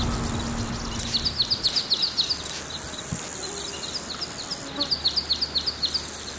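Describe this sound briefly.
Outdoor meadow ambience.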